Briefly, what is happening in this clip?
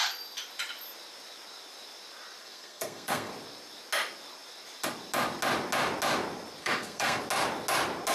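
Hammer nailing wooden wall cladding boards: a few single blows.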